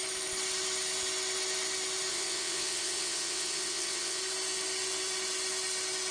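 Handheld electric drill running steadily as it drills the head off a rivet in aircraft skin, with a steady whine; the drill stops near the end and spins down.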